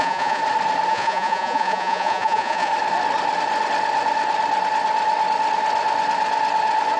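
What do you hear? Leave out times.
Animal-feed pellet mill running steadily while it presses out pellets: a continuous mechanical whir with a steady high whine.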